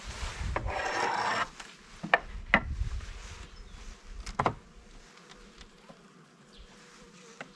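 Hive tool scraping the wooden hive parts to clear what the bees have sealed, with three sharp knocks around the middle. Bees buzz throughout, plainest in the quieter second half.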